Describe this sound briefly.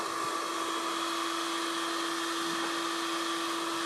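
Black & Decker KX1600 1400 W heat gun switched on with a click.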